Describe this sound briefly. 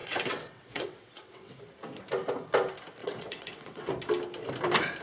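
Irregular metal clicks, taps and short scrapes as wire hairpin retaining clips are worked off the pins holding the cutting deck of a Husqvarna CTH151 lawn tractor.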